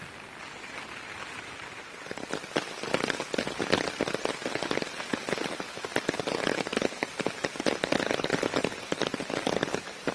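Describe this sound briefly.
Steady rain.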